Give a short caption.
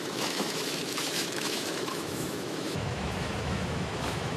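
Rustling and crinkling of paper and bubble-wrap packaging being handled as a small box is unpacked, with a few sharp clicks.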